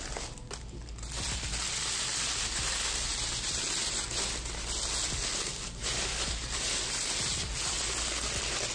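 Black wrapping tissue paper crinkling and rustling as it is pulled out of a box and unwrapped, thickening about a second in.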